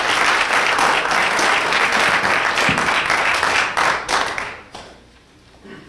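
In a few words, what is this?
audience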